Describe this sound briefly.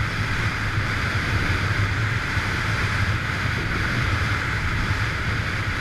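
Skis running over a groomed piste, a steady hiss and low rumble of edges on packed snow mixed with wind rushing over the microphone of the skier's own camera.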